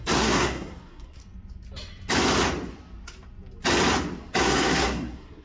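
Gun firing five loud blasts at uneven intervals. Each blast rings on briefly in the concrete lane of an indoor range.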